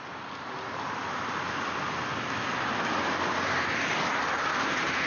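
Street traffic noise: a passing car swells to its loudest about four and a half seconds in, then eases off.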